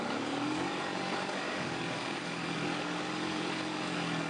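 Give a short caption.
A 1988 Kawasaki Mojave 250's single-cylinder four-stroke engine running as the quad is ridden around a dirt course. Its pitch rises and falls again and again as the throttle is worked.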